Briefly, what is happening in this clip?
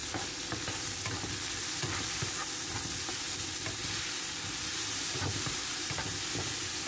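Ground chili paste, sliced green chilies and shallots sizzling in hot oil in a nonstick wok while a spatula stirs them, with irregular scrapes and clicks of the spatula against the pan.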